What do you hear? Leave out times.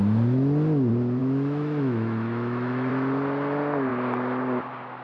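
BMW M3 Competition's S58 twin-turbo straight-six heard through its quad-tip exhaust, in several short cut-together runs: the engine note climbs hard and drops back at each gear change as the car accelerates, and later rises and falls repeatedly as it is revved.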